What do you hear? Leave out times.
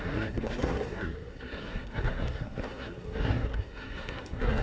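Propain Rage 3 CF downhill mountain bike running fast down a rough dirt trail: tyres rumbling over the ground with frequent knocks and rattles from the bike, and wind buffeting the microphone.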